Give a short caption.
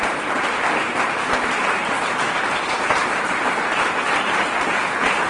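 Audience applauding.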